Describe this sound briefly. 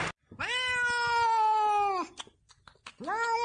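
A domestic cat giving two long, drawn-out meows.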